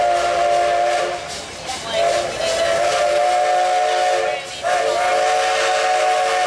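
Steam whistle blowing three long, steady blasts with short breaks between them, several tones sounding together.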